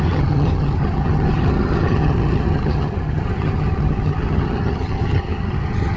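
Sukida SK125's 125 cc single-cylinder four-stroke engine running steadily while the motorcycle cruises, heard from inside the rider's helmet under a heavy low wind rumble.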